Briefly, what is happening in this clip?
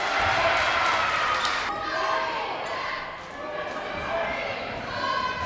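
Basketball dribbled on a hardwood gym floor, with players and spectators shouting in a large, echoing gym. The sound changes abruptly several times.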